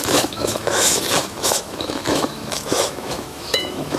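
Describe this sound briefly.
A person chewing a mouthful of flaky-crusted caramel egg tart close to a clip-on mic, with irregular crisp crunches as the pastry layers break.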